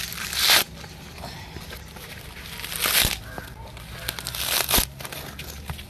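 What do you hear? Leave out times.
Dry coconut husk being torn apart by hand.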